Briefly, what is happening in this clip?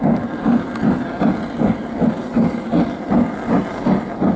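Southern Railway S15 class 4-6-0 steam locomotive No. 847 pulling away with a train.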